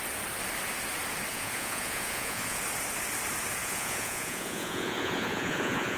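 Steady rush of water from a rocky forest stream and small waterfall, shifting in tone about four and a half seconds in.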